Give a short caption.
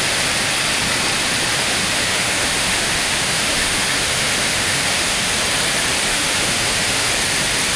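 Creek water pouring over a low rock ledge into a shallow pool: a steady rushing splash.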